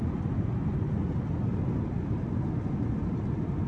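Steady low cabin noise of a jet airliner: engine and airflow noise heard from inside the passenger cabin, deep and unchanging.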